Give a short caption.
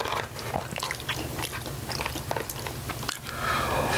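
Close-miked eating sounds: steady chewing and biting of a fried dumpling and black-bean-sauce noodles, with chopsticks scraping a plastic bowl.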